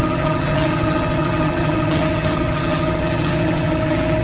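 Weedoo workboat's engine and hydraulic system running steadily as the mower boom is lowered into the water: a constant low hum with a steady whine over it.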